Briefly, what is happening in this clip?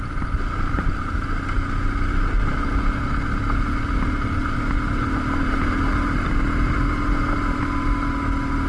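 BMW R1150GS Adventure's boxer twin running steadily on a gravel track, over a low rumble of wind and gravel.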